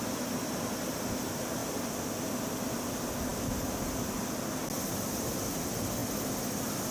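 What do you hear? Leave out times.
Steady, high-pitched hiss of a summer cicada chorus in the trees, shifting slightly in level a few times.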